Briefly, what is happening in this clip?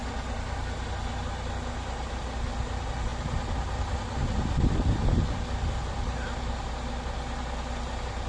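Heavy diesel engine idling steadily.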